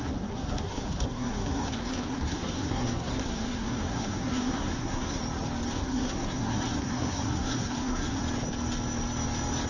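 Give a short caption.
Small vehicle engine running steadily while driving.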